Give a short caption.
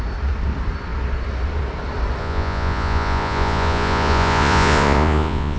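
Steady low wind rumble on an uncovered action-camera microphone while riding a bicycle.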